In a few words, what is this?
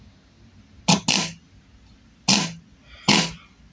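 subwoofer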